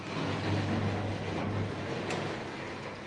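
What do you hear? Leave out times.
Town street noise.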